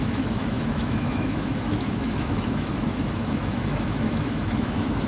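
Pot of pinakbet vegetables cooking in water on the stove: a steady simmering hiss.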